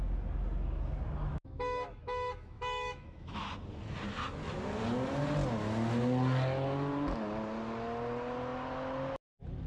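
A low rumble, cut off abruptly, then three short car-horn honks. A car engine then accelerates hard, its pitch climbing and dropping back twice as it shifts up through the gears, before the sound cuts off.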